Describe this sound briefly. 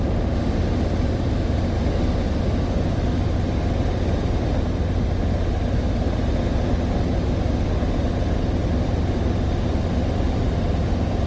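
Robinson R22 helicopter in cruise flight, heard from inside the cockpit: a loud, steady drone of rotor and piston engine, heaviest in the deep bass, with no change in level.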